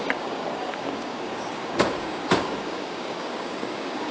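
Steady hiss of heavy rain falling during a thunderstorm, with two sharp clicks about half a second apart around two seconds in.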